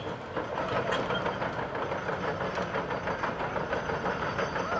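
Volvo EC460C crawler excavator travelling on pavement: its diesel engine runs steadily under a constant rattle and clank of the steel tracks, with a sharp knock at the start and another about a second in.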